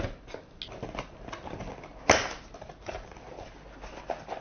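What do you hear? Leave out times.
Small cardboard processor box being opened by hand: its seal sticker picked at, the flaps lifted and the box handled, giving scattered taps, clicks and rustles.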